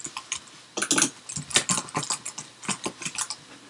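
Fast, irregular typing on a computer keyboard: a string of random letters tapped out, sparse at first and then in quick bursts from about a second in.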